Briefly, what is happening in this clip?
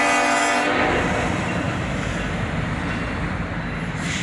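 Norfolk Southern SD70ACe locomotive's air horn sounding for a grade crossing.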